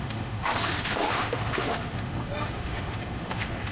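Water splashing and trickling in a plastic tub of water as bass are handled in it, loudest for about a second and a half near the start.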